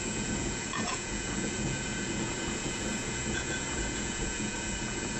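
A steady machine-like drone with hiss and faint held tones, and one light click a little over half a second in.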